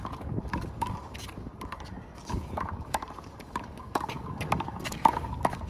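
A handball rally: a small rubber handball slapped by hand and smacking off the wall and court, a string of sharp knocks at an uneven pace of about one or two a second, each with a short ring.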